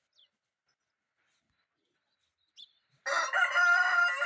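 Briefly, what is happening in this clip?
Rooster crowing repeatedly.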